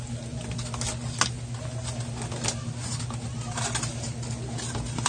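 Scattered light clicks and taps as a smartphone and its cardboard box are handled and set down, over a steady low hum.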